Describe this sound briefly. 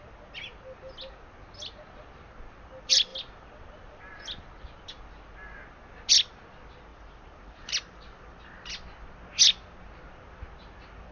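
Eurasian tree sparrow chirping.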